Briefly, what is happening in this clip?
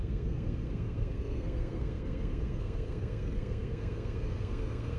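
Motorcycle engine running steadily on the move, with a faint whine that drifts up and down in pitch.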